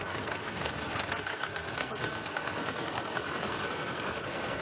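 Small mini-tractor engines running as the tractors drive past, a fast, even clatter.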